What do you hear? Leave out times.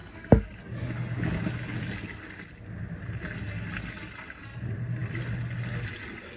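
Black+Decker 0.9 cu ft portable washing machine agitating a wash load.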